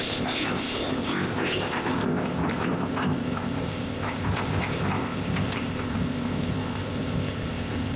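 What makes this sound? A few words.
engine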